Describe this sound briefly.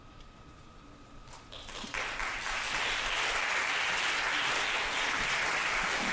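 The last note of the concert band fades away.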